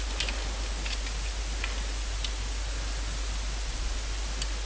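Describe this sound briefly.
A few faint, scattered clicks and taps of injection-moulded plastic model-kit parts, the fuselage halves of a 1/72 MiG-25 kit, being handled and pressed together in a test fit. A steady low hum runs underneath.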